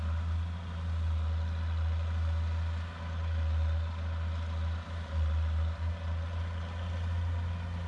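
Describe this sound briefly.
Diesel engine of a Komatsu D31 crawler bulldozer running steadily under load as it pushes dirt, a continuous low drone.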